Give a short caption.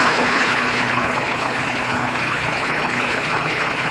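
Steady mechanical droning noise with a low hum underneath.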